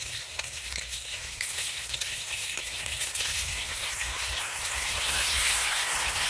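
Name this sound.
frying food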